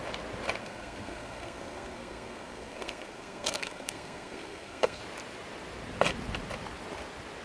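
Sparrow cracking sunflower seeds in its beak and pecking at the seed-covered log feeder: scattered sharp clicks over a faint steady hiss.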